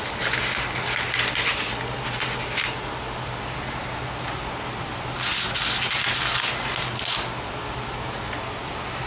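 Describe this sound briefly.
Stiff, crinkled parchment pages being handled and shuffled, crackling in several short bouts with a few light clicks, over a steady low hum.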